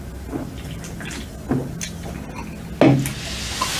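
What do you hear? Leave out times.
Drinking from an aluminium soda can: a few soft gulps and swallows.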